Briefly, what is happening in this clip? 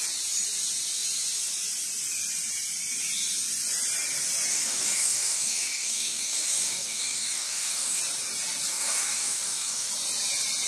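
Steady, high-pitched hiss of a CNC plasma cutting machine's torch cutting steel sheet.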